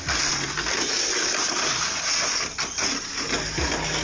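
Tamiya Mini 4WD cars racing on a plastic track: a steady high electric-motor whine, broken by sharp clattering knocks as the cars strike the track.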